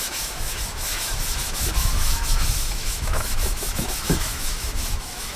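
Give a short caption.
Scouring pad scrubbing over the bare aluminium fuel tank of a BMW K100, a scratchy rubbing that comes in strokes. A few dull knocks sound as the tank shifts on the wooden bench.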